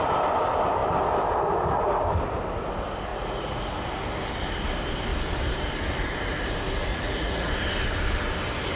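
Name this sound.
steam locomotive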